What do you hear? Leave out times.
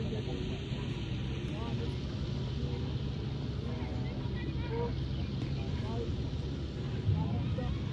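Steady low outdoor rumble with faint, scattered voices and short chirps over it.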